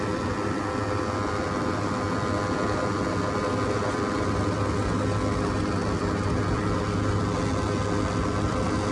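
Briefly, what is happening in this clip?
Ultralight trike's engine running steadily, a constant pitched drone over rushing wind, during a forced-landing descent with its drive belt damaged in flight.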